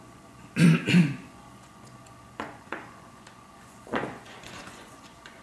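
A man clearing his throat twice in quick succession about half a second in, followed by a few light clicks and a knock as a steel ruler is handled and set down on the cutting mat.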